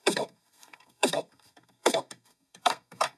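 Circuit-bent Mix me DJ toy beat machine playing its drum-beat pattern while a pitch-bend pot is turned: the hits come closer and closer together, the beat speeding up toward the end.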